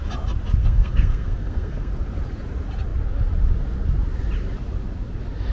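A few faint calls from fowl, the clearest a short call just before the end, over a steady low outdoor rumble.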